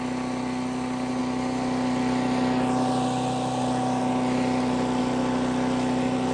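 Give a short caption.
Harbor Freight chipper shredder's small single-cylinder gas engine running at a steady pitch while it shreds pieces of 2x12 lumber.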